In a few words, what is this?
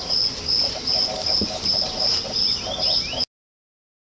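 insect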